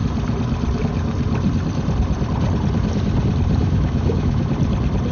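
Boat engine idling with a steady low rumble.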